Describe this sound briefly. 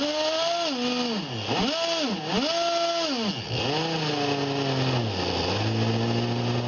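Webra 61 two-stroke glow engine driving a RamTec ducted fan with a cut-down RK40 rotor, running steadily at a high pitch on a test stand.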